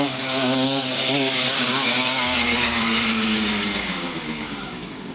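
Simson moped's two-stroke single-cylinder engine revving hard with the throttle worked on a wheelie attempt. The pitch wavers for about two seconds, then the note falls slowly and fades.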